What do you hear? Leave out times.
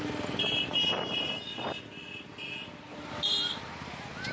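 Road traffic passing close by, with vehicle engines running and several short horn toots.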